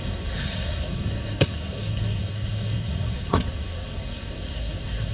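Two axe blows biting into a dry-ish red maple log, about two seconds apart, the second louder: a 6-pound Council Tool FE-6 axe chopping on a standing block.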